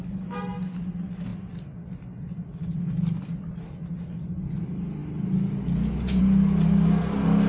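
A steady low engine-like hum that grows louder about five and a half seconds in, with scattered light clicks and a short high chirp about half a second in.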